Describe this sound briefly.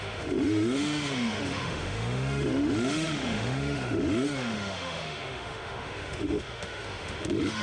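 Enduro motorcycle engine revved hard and let off again and again.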